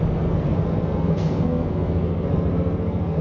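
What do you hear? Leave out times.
The Cummins L9 diesel engine and drivetrain of a New Flyer XD40 transit bus running steadily as the bus drives, heard from inside the passenger cabin.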